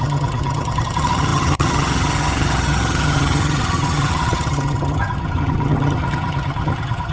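Royal Enfield Himalayan's 411 cc single-cylinder engine running at low revs as the bike is ridden slowly, with a steady low pulsing beat. The sound cuts out for an instant about one and a half seconds in.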